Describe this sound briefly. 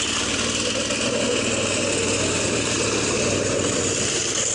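Small go-kart engine running hard as the kart laps a tight grass-and-dirt loop.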